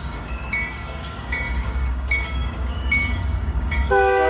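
Union Pacific GE diesel locomotives passing close with a heavy low rumble, a bell dinging a little more than once a second. About three and a half seconds in, the lead locomotive's multi-chime air horn starts a long, steady chord blast.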